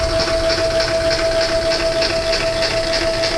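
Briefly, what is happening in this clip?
Homemade CNC machine's axis motors whining at a steady pitch as the machine moves, with a fast, even rattle over the whine.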